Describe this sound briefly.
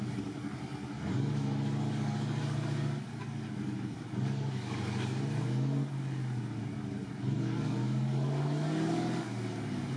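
GAZ-66 truck's engine revving up and down in repeated surges as the truck works through deep mud and water.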